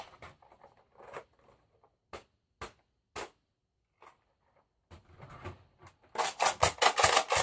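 Plastic toy blaster parts being handled: a rustle at the start, then scattered single clicks and knocks, then a loud rapid clatter of plastic pieces for about two seconds near the end.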